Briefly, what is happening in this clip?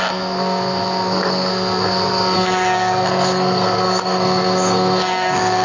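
Jointer running with its cutterhead shaving a charred wooden beam in several passes: a steady machine hum, with the cutting noise swelling each time the wood is pushed over the blades and easing between passes.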